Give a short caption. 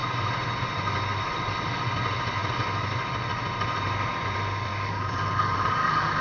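Drill press motor running steadily with its bit drilling into an aluminium router insert plate; the cutting grows louder.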